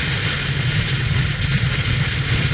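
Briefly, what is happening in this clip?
Steady rush of wind and tyre noise from a vehicle travelling at freeway speed.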